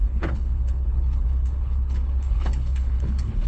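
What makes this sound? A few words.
pickup truck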